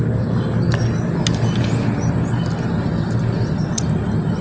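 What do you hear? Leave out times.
Lakeside outdoor ambience: a steady low hum under faint bird chirps, with a few sharp light clicks scattered through.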